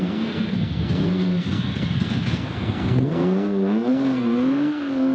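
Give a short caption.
Rally car engines under hard acceleration: first a BMW E30 rally car pulling away, its pitch climbing and dropping back at each upshift. After a sudden cut, another rally car's engine revs up and down, rising and falling repeatedly.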